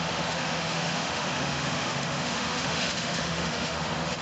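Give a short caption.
Tractor-mounted forestry mulcher working under load, its rotor of swinging forged-steel hammers shredding brush and small wood on the ground, over the tractor's steady engine.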